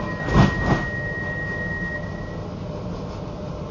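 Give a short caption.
Stockholm metro train running, a steady rumble of wheels on rails.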